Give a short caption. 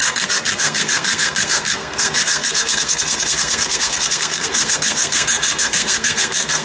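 180-grit sandpaper rubbed by hand in quick back-and-forth strokes over a small piece of embossed thin tin, wearing down the raised pattern.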